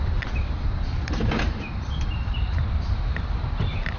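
A 1952 Oldsmobile Ninety-Eight's 303 cubic inch Rocket V8 starting and running at a fast idle on the choke: a steady low rumble with a few sharp clicks, the largest about one and a half seconds in.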